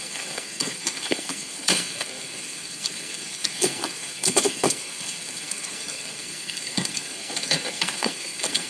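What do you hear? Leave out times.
Ice climbing tools and crampons striking waterfall ice.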